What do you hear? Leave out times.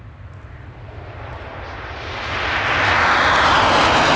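Grumman F-14 Tomcat's twin engines in full afterburner on takeoff.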